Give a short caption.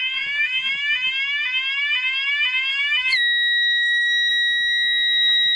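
Vantage 32-tone Combi sounder/beacon sounding a medical alarm set off by a medical pull station: a loud, rapidly repeating rising sweep tone.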